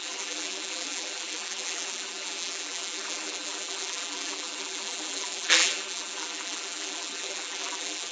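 Compressed air hissing steadily from a hand-held air blow gun on a coiled hose, aimed at a bare car body shell, with a brief louder blast about five and a half seconds in.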